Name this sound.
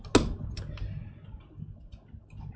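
computer mouse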